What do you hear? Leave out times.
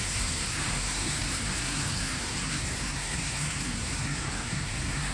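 N scale model trains, a Thalys and an ICE 3, running on layout track: a steady whir of motors and wheels over a constant hiss.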